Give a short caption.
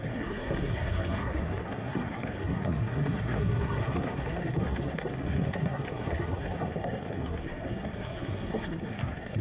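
Scuba breathing heard underwater.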